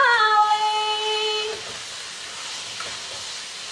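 A woman singing, holding one long note that stops about two seconds in, followed by a steady faint hiss.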